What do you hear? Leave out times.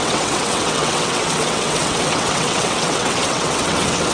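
Steady, soft rainfall: an even hiss of many small drops, unchanging throughout.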